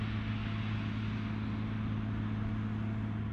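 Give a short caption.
John Deere 3650 tractor's six-cylinder diesel engine running steadily under load while pulling a plough through wet soil.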